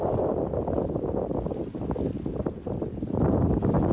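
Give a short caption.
Strong gusty wind buffeting a phone microphone, a loud rumbling roar that swells and eases in repeated gusts.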